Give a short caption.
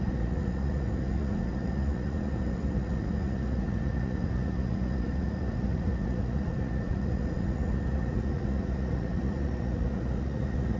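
Airbus A321 in flight heard from inside the passenger cabin: steady jet engine and airflow noise with a constant low hum and a faint high whine.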